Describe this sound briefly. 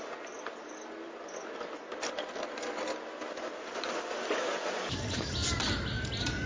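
Birds chirping and calling, with scattered small clicks and knocks from a chrome double tap being turned by hand onto a threaded water pipe.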